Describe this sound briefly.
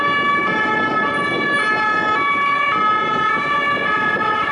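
French police two-tone sirens, alternating steadily between a high and a low pitch, over city traffic.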